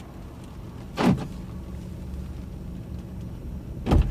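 Car door opening with a sharp click about a second in, then shutting with a heavier thud near the end, heard from inside the car over a steady low hum in the cabin.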